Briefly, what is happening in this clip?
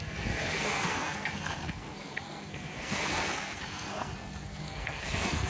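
Small waves lapping along a sandy shoreline and against a beached trimaran's hulls.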